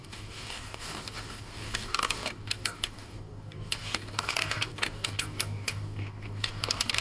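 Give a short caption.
Hand lever come-along being cranked under heavy load, its ratchet pawl clicking in quick bursts with each stroke of the handle as it tightens a rope. A steady low hum runs underneath.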